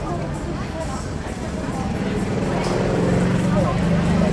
General atmosphere on the terrace of Café Maibach. Zoom H@ internal mics.